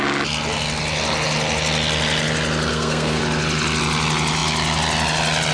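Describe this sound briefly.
Bell 47 helicopter flying low overhead, its piston engine and rotor giving a loud, steady drone with a low hum.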